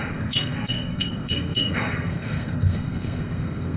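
Paintbrush clinking lightly against a small glass jar as the paint in it is stirred: five quick clinks in the first two seconds, each with a short glassy ring.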